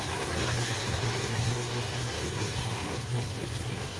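Chicken broth poured from a carton into a hot skillet of chilies, tomatoes and spices, sizzling with a steady hiss.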